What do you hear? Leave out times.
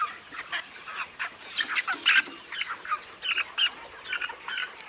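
Broiler chickens clucking in many short, irregular, overlapping calls.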